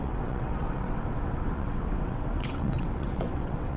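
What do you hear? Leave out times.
Thick dried paint being cut and peeled off a mixing spoon with a small blade: scattered sharp clicks and crackles at irregular moments over a steady low room hum.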